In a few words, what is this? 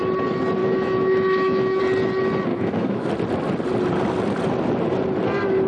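steam whistle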